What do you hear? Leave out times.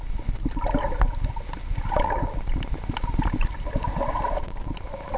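Muffled underwater sound picked up by a submerged camera: a low rumble with irregular gurgling of water.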